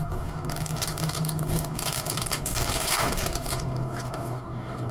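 A trading-card pack wrapper crinkling and tearing open, a dense crackle with sharp clicks lasting about three seconds, then quieter rustling as the cards are handled.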